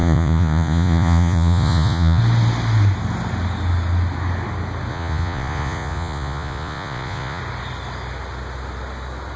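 A low motor hum over a rushing noise. It is loudest early, drops in pitch about three seconds in, and then slowly fades.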